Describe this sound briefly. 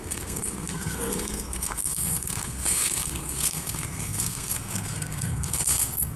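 Hands handling paper and plastic packaging and a small jewellery box: scattered rustling and light clicks.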